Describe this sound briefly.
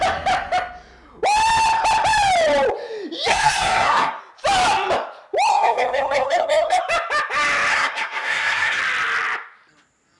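A man laughing loudly and hysterically in quick pulses, breaking into long high-pitched shrieks that trail down in pitch.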